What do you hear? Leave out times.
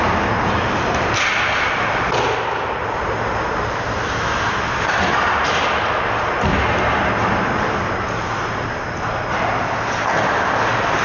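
Ice hockey play: skate blades scraping the ice over a steady arena hiss, with several sharp clacks and knocks of sticks and puck.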